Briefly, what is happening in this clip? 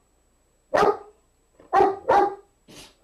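Dog play-barking to invite another dog to play.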